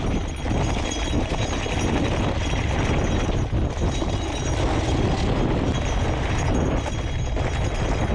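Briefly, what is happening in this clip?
Norco Search XR steel gravel bike riding down a rough dirt trail: tyres crunching over gravel and rocks and the bike rattling with many small knocks, over a steady low rumble of wind on the microphone.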